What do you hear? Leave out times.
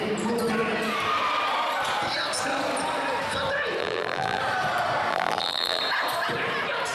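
Basketball bouncing on a hardwood gym floor amid players' and spectators' voices, echoing in a large hall.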